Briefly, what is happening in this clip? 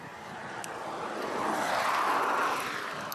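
A vehicle passing by.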